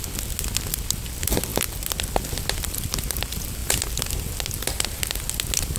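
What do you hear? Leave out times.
Wood campfire of split logs crackling.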